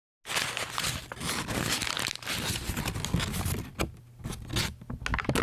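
Dense crackling, rustling noise full of small sharp clicks, like paper being crumpled or torn, starting about half a second in and cutting off abruptly near the end.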